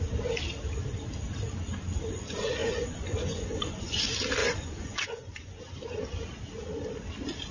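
Muddy puddle water splashing and sloshing as thin sticks are pushed into the mud by hand. There is a louder splash about three and a half seconds in and a sharp click just after it.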